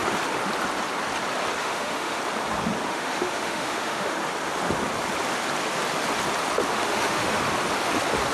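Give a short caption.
Shallow river water rushing and splashing around a packraft drifting through rocky riffles, growing louder as the water gets rougher.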